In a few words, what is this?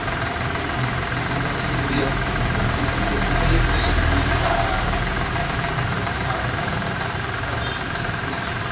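mechanical hum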